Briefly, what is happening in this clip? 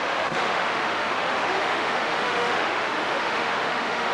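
CB radio receiver giving out steady static hiss between transmissions.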